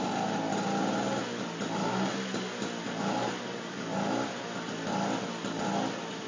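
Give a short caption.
1965 Raleigh Runabout moped's small single-cylinder two-stroke engine running on its stand, revved up and down over and over with the pitch rising and falling.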